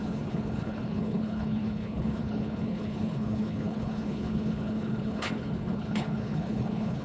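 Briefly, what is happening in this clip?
Cummins ISL9 diesel of a Freightliner 108SD truck idling steadily.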